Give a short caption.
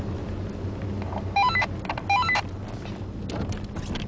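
Ford Puma's 1.7 engine and running gear heard from inside the cabin as a steady low rumble.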